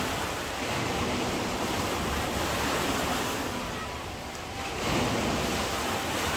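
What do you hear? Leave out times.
Sea waves breaking and washing up a beach.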